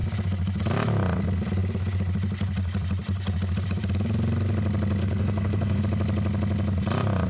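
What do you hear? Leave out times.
Motorcycle engines blaring through BSS aftermarket exhausts, tuned for the choppy 'helikopter' note.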